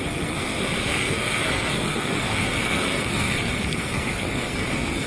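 Ocean surf washing over rocks with wind, a low steady rushing that swells a little in the middle.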